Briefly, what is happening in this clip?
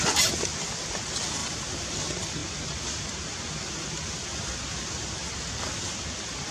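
Steady rushing background noise.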